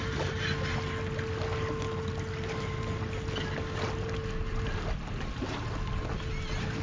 Red Flynn Dr, Beacon, NY, USA - Hudson River at Beacon Sloop Club
Sounds of the Hudson River at Beacon Sloop Club. Zoom H6